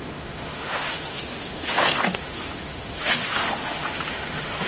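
Canoe paddle strokes: a series of soft swishes and splashes as the paddle dips and pulls through the water, about one a second.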